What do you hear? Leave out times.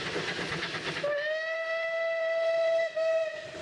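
Bulleid Light Pacific steam locomotive 34092 City of Wells, a three-cylinder engine, working hard up the line, its rapid exhaust beats growing steadily louder as it approaches.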